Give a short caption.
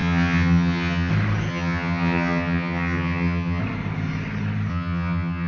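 Avro Lancaster bomber and Hawker Hurricane fighter flying past overhead, their Rolls-Royce Merlin V12 piston engines droning steadily.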